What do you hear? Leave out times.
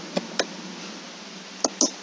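Scattered computer keyboard keystrokes during typing.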